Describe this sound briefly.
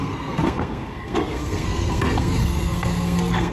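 Rear-loader garbage truck running at the curb.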